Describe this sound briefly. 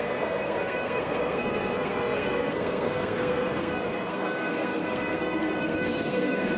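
Trains at a station platform.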